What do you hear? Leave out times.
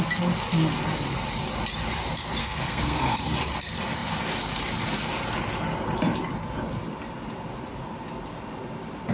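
Diced pork and bell peppers frying in a nonstick pan: a steady sizzle with a few light clicks.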